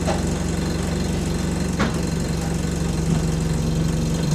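Bus diesel engine idling steadily, heard from inside the saloon, with two light knocks; near the end the engine note rises as it takes up power.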